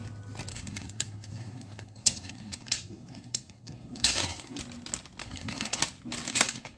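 Plastic zip-top bag being handled and worked open at its seal: irregular crinkling and sharp plastic clicks, loudest about halfway through and again near the end.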